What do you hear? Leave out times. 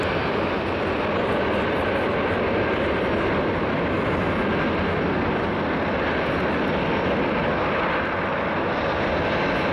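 Twin jet engines of an Airbus A319-100 airliner running at high thrust on the takeoff roll: a steady, loud jet noise that holds level throughout.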